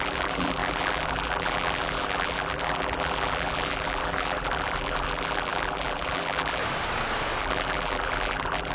Berlin Bürknerstr., backyard window - thunder, rain
thunder approaches, it starts to rain.
(Sony PCM D50)